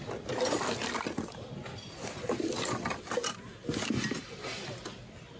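Hands rummaging through a bin of jumbled goods: steady rustling with irregular clinks and clatters of wire coat hangers and hard plastic.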